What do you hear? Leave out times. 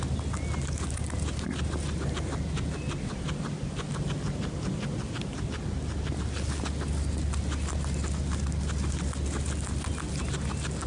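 Guinea pig grazing close to the microphone: faint, rapid crisp clicks of its teeth tearing and chewing grass.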